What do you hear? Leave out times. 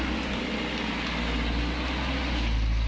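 Truck diesel engines running and revving under load, the pitch rising and falling.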